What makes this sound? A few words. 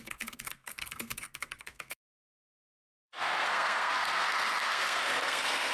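keyboard typing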